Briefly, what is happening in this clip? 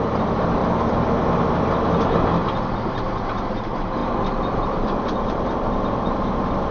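Steady engine and road noise of a truck cruising at highway speed, heard from inside the cab.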